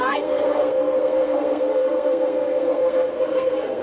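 Bombardier Innovia Metro Mark 1 people-mover car running on elevated track, its linear induction motor giving a steady whine. Brief high chirps sound about a quarter second in.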